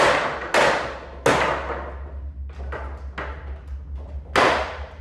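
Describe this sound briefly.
Hammer blows on a wooden pallet as the boards are knocked loose from the runners.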